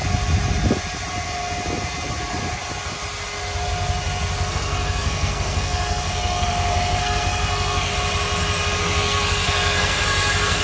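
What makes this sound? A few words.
engine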